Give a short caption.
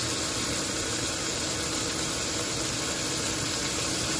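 Sliced onions and green chillies sizzling steadily in hot oil in a pan with freshly added soy sauce.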